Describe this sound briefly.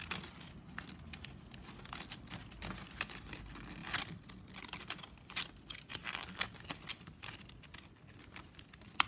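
Blue plastic strapping band crinkling and scraping as it is handled and threaded through the weave, with irregular small clicks and ticks as the strips slide and snap against each other.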